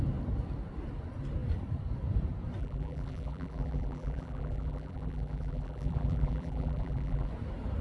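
Low, uneven rumble of vehicle traffic.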